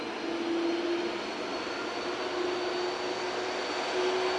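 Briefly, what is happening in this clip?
Airbus A300-600R jet engines whining and growing steadily louder as the airliner taxis onto the runway.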